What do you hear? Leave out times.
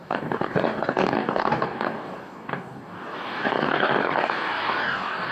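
Aerial fireworks going off: a quick run of sharp bangs.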